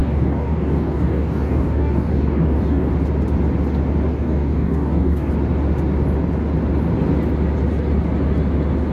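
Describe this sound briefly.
Airbus A320 cabin noise in flight: a steady, loud low rumble with a rush of air from the engines and airflow, unchanging throughout.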